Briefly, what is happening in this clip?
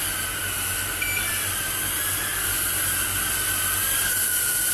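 Tiny brushed-motor micro whoop drone whining in flight, the pitch wavering with the throttle.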